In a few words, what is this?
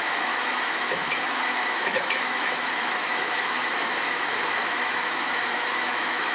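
gas torch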